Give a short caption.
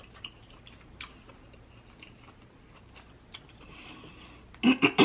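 Close-up mouth sounds of someone eating spicy king crab meat: soft chewing clicks.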